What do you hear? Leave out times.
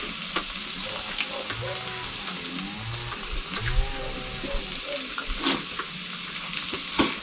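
Food sizzling as it fries in a pan, with steady hissing and scattered sharp clicks from stirring.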